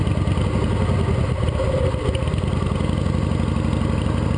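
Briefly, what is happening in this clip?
Custom Harley-Davidson's air-cooled V-twin engine running steadily as the motorcycle rides along, heard close up from the bike.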